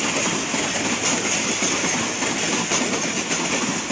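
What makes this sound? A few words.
train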